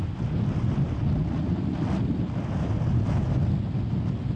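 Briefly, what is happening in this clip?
Strong gusty wind blowing across the microphone: a loud, uneven low rumble that swells and eases from moment to moment.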